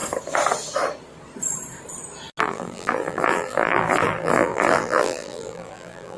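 Stone roller of a flat ammi grinding stone rolled back and forth over fresh henna leaves on the stone slab: a series of short, faint scrapes and knocks, stone on stone through the leaves. One sharp click about two and a half seconds in.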